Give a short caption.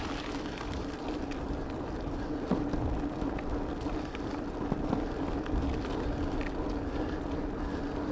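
Bicycle riding over rough, cracked asphalt: tyres rolling with a steady hum and small knocks and rattles from the bumps.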